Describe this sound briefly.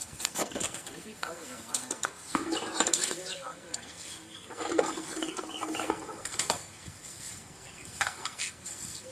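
Irregular scraping and sweeping on a dusty concrete floor: a broom brushing, a hoe scraping up dirt, and dirt being scooped up with clattering strokes, loudest a few times in bursts.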